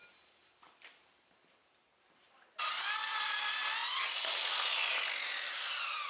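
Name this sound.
circular saw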